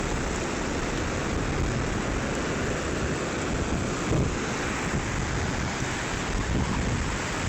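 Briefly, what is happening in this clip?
Loud steady roar of breaking ocean surf and wind on the microphone.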